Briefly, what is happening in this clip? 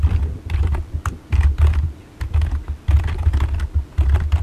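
Typing on a computer keyboard: runs of rapid keystrokes broken by short pauses.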